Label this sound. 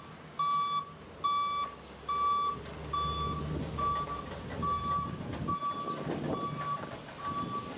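reversing alarm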